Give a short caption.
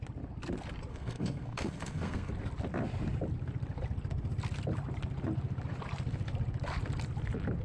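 Small engine of a motorized outrigger fishing boat (bangka) running steadily.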